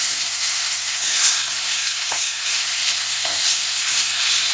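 Minced chicken sizzling in hot oil with sautéed onions in a frying pan as it is stirred in with a spatula: a steady sizzle with a few light scrapes and taps of the spatula against the pan.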